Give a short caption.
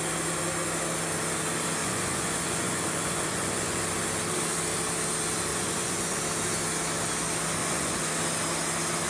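Wood-Mizer LT70 sawmill's engine running steadily at a constant speed, with a loud even hum and hiss that does not change.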